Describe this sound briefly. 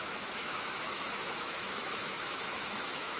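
Steady rushing of a shallow stream flowing over rocks, an even hiss of water that jumps abruptly up and down in level several times where the footage cuts between shots.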